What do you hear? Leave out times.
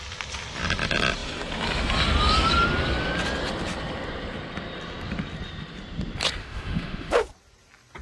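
Tesla electric drive unit in a swapped Toyota Supra pulling away: a thin electric-motor whine rising in pitch over a low rumble.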